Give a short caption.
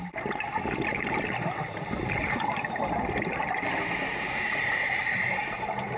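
A scuba diver's exhaled bubbles leaving the regulator, heard underwater through a GoPro's waterproof housing.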